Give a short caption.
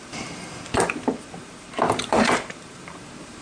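Small hard clicks and clatter of car cassette player parts being handled during teardown: a few faint ticks.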